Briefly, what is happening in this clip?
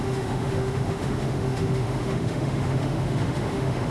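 Machinery of a working electric grain mill running steadily: the roller mills and other milling machines make a constant loud drone with a steady low hum and a higher hum above it.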